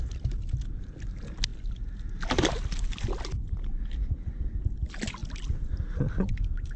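Water sloshing and splashing at the side of a kayak, with wind rumbling on the action-camera microphone and a few short knocks and splashes as fish and fishing tackle are handled.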